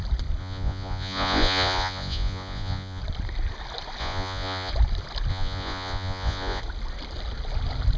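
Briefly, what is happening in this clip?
Small sailboat moving slowly through calm water, with water lapping and swishing against the hull in a few brief surges. A low wind rumble on the microphone runs underneath.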